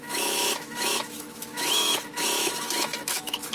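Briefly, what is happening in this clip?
Juki sewing machine running, stitching along the edge of a layered fabric pouch with a steady motor whine.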